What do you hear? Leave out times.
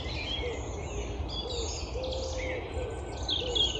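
Dawn chorus: many songbirds singing at once, their phrases overlapping.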